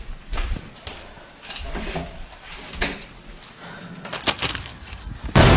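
Scattered soft knocks and thuds of someone moving through a room and brushing against a door frame. About five and a half seconds in, a sudden loud, even rush of noise cuts in.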